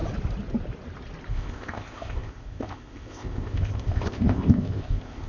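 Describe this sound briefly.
Sea water lapping and sloshing against shoreline rocks, with wind rumbling on the microphone.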